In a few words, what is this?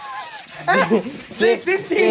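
human voice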